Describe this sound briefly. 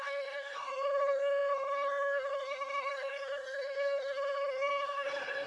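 A siren sounds.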